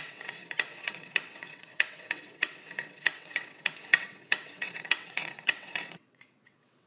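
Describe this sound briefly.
Metal parts being worked by hand: scattered clinks and knocks.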